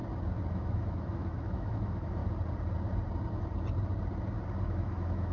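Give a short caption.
Steady low drone of a Toyota Tacoma's 3.5L V6 and road noise heard inside the cab at about 40 mph.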